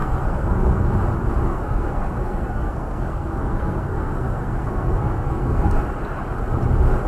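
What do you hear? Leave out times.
Steady low rumble of road and engine noise heard from inside a moving car's cabin.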